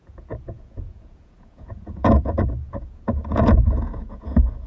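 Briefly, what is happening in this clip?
Underwater sound of a band-powered carbon speargun (arbalete) heard through the gun-mounted camera: bursts of clicking and knocking in the water.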